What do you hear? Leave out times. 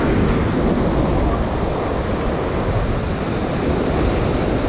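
Ocean surf washing onto a sandy beach, mixed with wind buffeting the microphone; a steady, unbroken noise.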